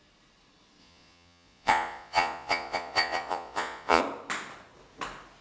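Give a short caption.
A small ball bouncing among glass tumblers.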